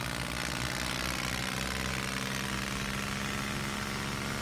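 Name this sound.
tractor engine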